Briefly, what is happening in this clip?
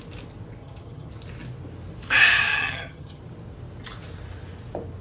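A man swallowing soda from a can.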